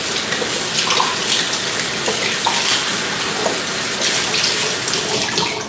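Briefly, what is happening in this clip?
Kitchen faucet running into the sink while a skillet is rinsed out under it, with small clinks.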